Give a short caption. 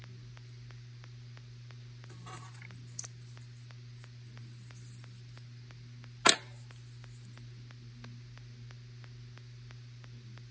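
iPod shuffle players handled and set down on a desk: a few scattered sharp clicks and taps.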